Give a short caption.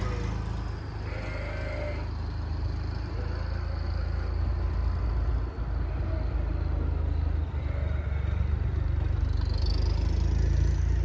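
Valtra A93 turbodiesel tractor engine running steadily with a low drone, while sheep bleat over it several times.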